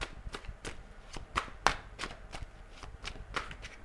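A deck of tarot cards being shuffled by hand, a quick run of soft card slaps at about four a second.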